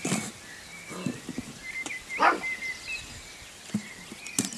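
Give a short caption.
Puppy licking and chewing at food on a tile, a run of wet smacks and clicks in uneven clusters.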